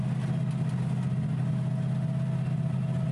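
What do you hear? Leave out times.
Engine of a 1950 Ford F1 rat rod truck running on the move, heard from inside the cab as a steady low drone.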